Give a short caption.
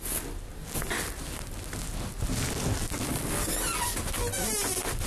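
Pink plastic bag rustling and crinkling as a hand rummages in it.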